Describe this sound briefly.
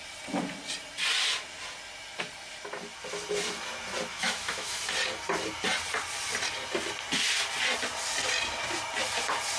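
Objects being handled: irregular knocks, clacks and rubbing or scraping sounds throughout.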